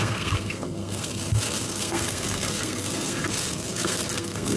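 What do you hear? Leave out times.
Disposable plastic food-handling gloves crinkling and rustling as gloved hands rub and press a raw whole chicken, with a few sharp clicks along the way.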